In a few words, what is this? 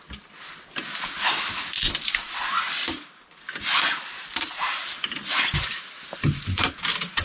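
handling noise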